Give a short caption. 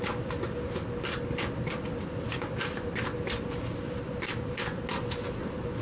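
A deck of tarot cards shuffled by hand: a run of quick, irregular card clicks.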